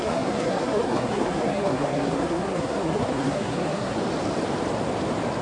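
Ocean water and surf washing steadily around the pier: a continuous, even rushing wash with no separate breaks standing out.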